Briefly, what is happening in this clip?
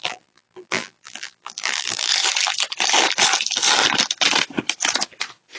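Foil wrapper of a Panini Prizm basketball card pack being torn open and crinkled. A few scattered light rustles come first.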